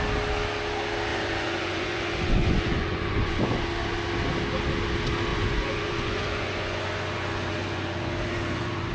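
Off-road vehicle's engine running steadily while it works over an obstacle on the trail, with two knocks a little under two and a half and three and a half seconds in.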